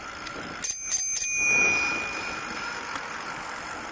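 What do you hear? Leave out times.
Riding noise from a bicycle: steady wind and tyre hiss.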